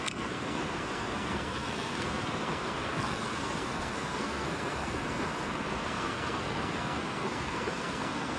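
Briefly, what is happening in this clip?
Steady rushing of a small mountain creek tumbling over little cascades.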